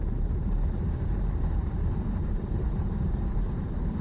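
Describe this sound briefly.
Cessna 172M's four-cylinder Lycoming engine and propeller running at high power through the takeoff roll and climb, a loud steady drone.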